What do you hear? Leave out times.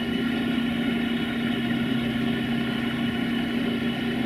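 Class 060-DA (LDE2100) diesel-electric locomotive's Sulzer engine idling: a steady, even hum that neither rises nor falls.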